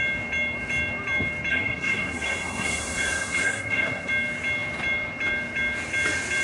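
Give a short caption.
Freight train of autorack cars rolling slowly past, its wheels rumbling and clacking steadily.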